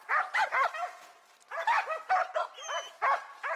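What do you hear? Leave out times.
Karelo-Finnish laikas barking rapidly and nonstop in high-pitched yips, baying at a marten up in the tree.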